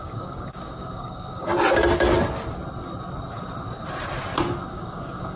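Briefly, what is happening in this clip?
A white plastic spoon stirring noodles into a pot of boiling broth and scraping them off a metal baking sheet.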